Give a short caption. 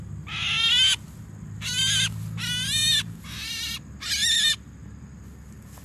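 A jalak (myna) squawks loudly in about seven harsh calls with a wavering pitch, typical of a freshly trapped bird held in the hand.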